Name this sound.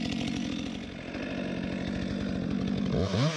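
chainsaw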